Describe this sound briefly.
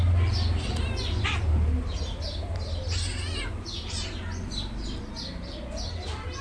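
Small birds chirping again and again over a low rumble.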